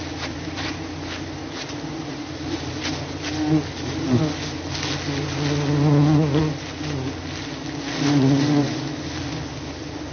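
Giant honey bees buzzing in a steady hum that swells louder several times in the middle, as bees pass close, with scattered faint clicks.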